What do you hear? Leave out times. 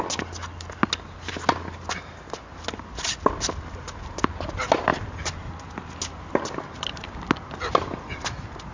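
Tennis rally on a hard court.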